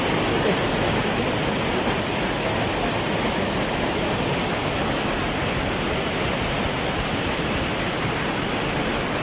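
Waterfall rushing steadily, an even hiss with no breaks.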